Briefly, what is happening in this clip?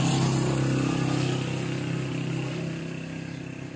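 A motor vehicle engine running steadily as it passes, swelling and fading. After a sudden cut it comes back much louder and slowly dies away.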